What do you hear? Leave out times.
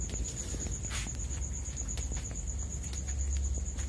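An insect trilling steadily: one high, rapidly pulsing tone without a break, with scattered faint clicks beneath it.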